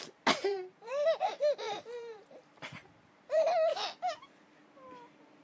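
Baby laughing in bouts of high, squealing giggles, with a first run of laughs over the first two seconds and a second burst about three and a half seconds in, then a brief faint sound near the end.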